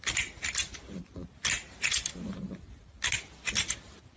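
Plastic crocodile grabber toy on a scissor-lattice arm clacking as it is shot out and snapped back, in quick clusters of sharp clicks about every second and a half.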